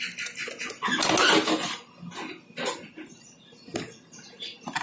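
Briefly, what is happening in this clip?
Irregular clicks, taps and short scrapes as an opened metal computer power supply case and a screwdriver are handled.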